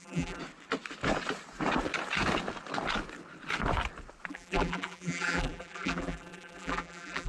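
Hiking boots crunching on a rocky, gravelly mountain trail: irregular walking steps, about two a second.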